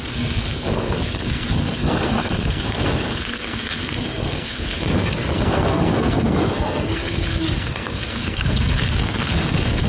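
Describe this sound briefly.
Mountain bike rolling fast down a dirt and gravel trail: tyres crunching, the bike rattling and knocking over bumps, and wind buffeting the microphone.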